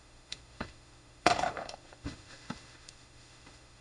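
Metal hand tools and parts of a Carter RBS one-barrel carburetor being handled and set down on a workbench: scattered light clicks and clinks, with one louder metallic clank about one and a half seconds in that rings briefly.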